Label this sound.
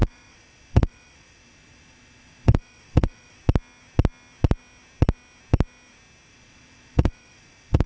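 clicks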